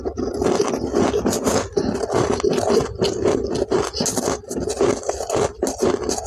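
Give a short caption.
Close-up biting and chewing of white, powdery frost-ice: a dense, continuous crackle of crunches.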